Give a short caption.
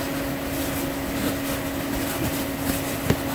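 Steady mechanical hum holding one clear pitch, with faint rustles and small ticks of cotton fabric being worked between the fingers.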